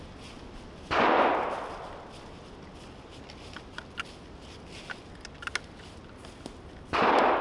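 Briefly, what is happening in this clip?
Three black-powder rifle shots from a percussion breech-loading Kammerlader.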